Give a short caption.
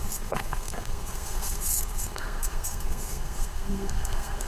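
Fingers peeling and working the black plastic sleeve off a rod piezo pickup.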